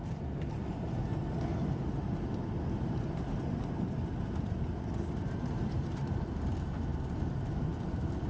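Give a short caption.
Cabin noise of a Boeing 757-200 airliner landing.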